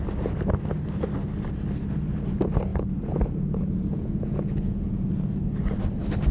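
A steady low motor-like drone with wind buffeting the microphone, and scattered light clicks and rustles of hands working the hook out of a landed snakehead.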